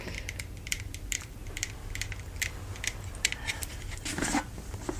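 Scattered light clicks and taps, irregular and a fraction of a second apart, with a short rustle about four seconds in.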